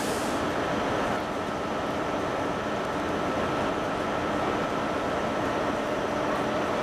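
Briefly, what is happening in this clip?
Steam locomotive working among the station tracks: a steady rumble.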